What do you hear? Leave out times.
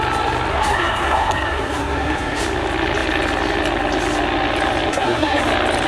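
A steady low rumble with a fast, even flutter.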